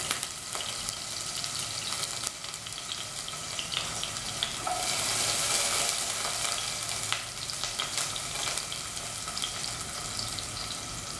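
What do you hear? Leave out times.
Sliced onions frying in hot oil in a pan.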